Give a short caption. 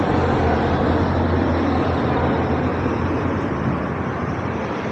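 A train passing on the nearby railway line.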